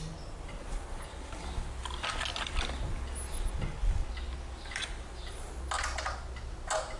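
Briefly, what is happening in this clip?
Scattered metal clinks and knocks of hand tools and fasteners as the rocker cover is taken off an MGB's four-cylinder engine.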